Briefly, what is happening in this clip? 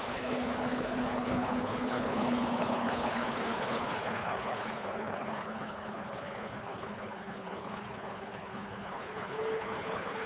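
Airbus A330-200 airliner's jet engines running at taxi power as it taxis.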